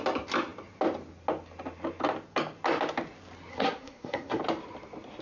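Screwdriver undoing screws in a tumble dryer's plastic fascia panel: a run of irregular small clicks and taps.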